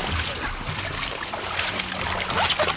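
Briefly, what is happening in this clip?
Tall grass rustling and brushing against an inflatable kayak on a grassy bank.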